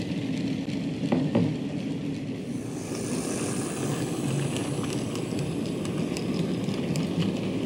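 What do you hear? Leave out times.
OO gauge model coal wagons rolling along the track, a steady rumble of small wheels with many quick clicks over the rail joints.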